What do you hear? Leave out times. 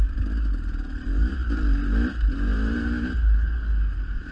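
Dirt bike engine running on a trail ride, its revs rising and falling, over a heavy low rumble, with several sharp knocks.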